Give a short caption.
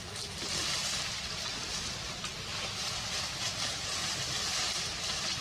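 Forest background sound: a steady high hiss that swells and fades, with a few faint crackles over a low wind rumble on the microphone.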